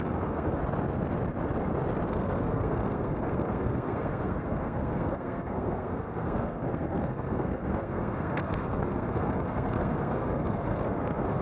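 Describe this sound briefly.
Steady wind rumble on the microphone of a camera moving along a road, unbroken and even.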